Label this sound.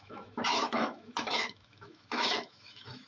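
ladle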